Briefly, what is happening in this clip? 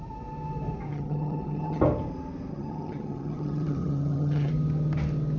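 Electric commuter train running slowly, heard from inside the front of the car.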